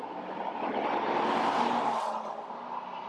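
Holden Caprice V sedan with an L77 V8 driving past at speed: the engine hum and tyre and wind noise swell to a peak about one and a half seconds in, then fade as it moves away.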